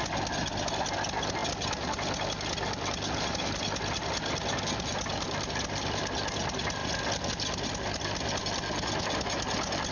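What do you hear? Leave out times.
Antique hit-and-miss stationary engine running steadily with a quick, even beat while it drives a hay baler.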